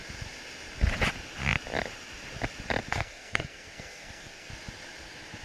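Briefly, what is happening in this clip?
Steady rush of a waterfall and stream.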